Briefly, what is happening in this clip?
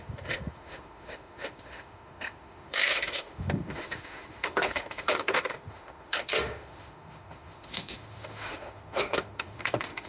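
Scattered sharp clicks and clatters of hand tools and a lawn mower's plastic recoil starter housing being handled and set down on concrete.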